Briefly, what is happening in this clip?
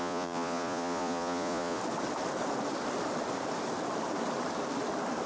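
A small forest stream, partly under ice, running with a steady rush of water.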